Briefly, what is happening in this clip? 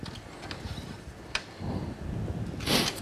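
Scattered clicks and rustles of a mesh panel's plastic edge strip and fabric being handled and pressed into the aluminium frame's locking strip.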